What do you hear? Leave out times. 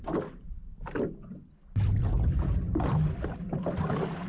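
Small waves slapping against a boat's hull.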